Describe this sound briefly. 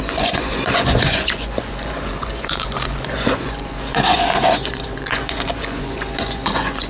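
Dishes and utensils being handled: an irregular run of clinks, taps and knocks, some with short crunchy noises.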